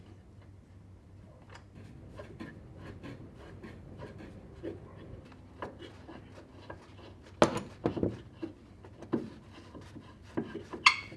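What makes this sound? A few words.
ratchet wrench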